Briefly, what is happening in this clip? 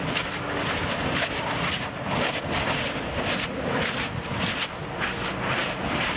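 Kilauea lava fissure erupting: a loud, continuous rushing noise of venting gas broken by irregular bursts and crackles of spatter.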